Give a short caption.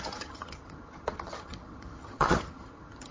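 Foil trading-card pack wrappers (2019-20 Panini Prizm Collegiate) crinkling as they are handled and torn open, in a run of short crackles.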